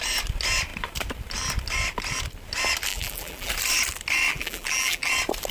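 Pruning shears cutting thin hazelnut shoots one after another: a quick series of short mechanical whirs and clicks, about two a second.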